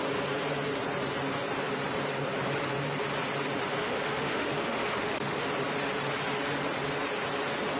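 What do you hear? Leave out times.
Twin turboprop engines and propellers of a C-2A Greyhound running steadily at taxi power: a loud, even rush with a steady low hum.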